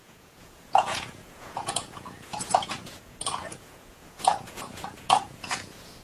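A dozen or so faint, short clicks and taps at irregular intervals, starting about half a second in.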